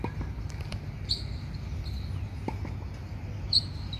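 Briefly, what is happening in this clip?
Outdoor ambience: birds chirping in short, repeated high calls over a steady low rumble, with a handful of sharp taps.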